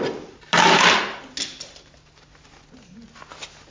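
A man blowing out breath through pursed lips: two noisy puffs close together near the start, then a fainter one.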